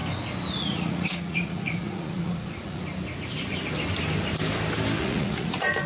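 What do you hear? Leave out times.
A top-loading washing machine's QA22 drain motor hums steadily while powered, running normally.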